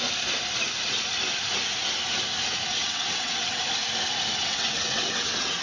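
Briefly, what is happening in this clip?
LNER A4 Pacific steam locomotive moving slowly past at close range, with a steady loud hiss of escaping steam.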